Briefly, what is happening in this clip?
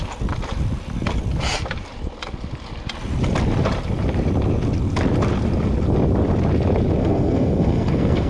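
Mountain bike ride on dirt singletrack: tyres rolling over the trail, with scattered clicks and rattles from the bike, and wind buffeting the microphone.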